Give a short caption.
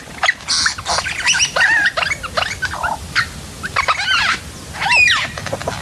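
Superb lyrebird singing while displaying: a fast, continuous run of sharp clicks, short whistles and quick rising and falling calls.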